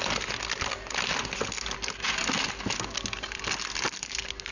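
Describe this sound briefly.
Plastic bags and chocolate bar wrappers crinkling and rustling as hands rummage through a fridge drawer.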